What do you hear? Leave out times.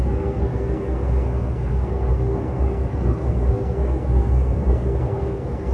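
Steady low rumble with a constant mechanical hum of fixed tones, typical of a building's ventilation system running.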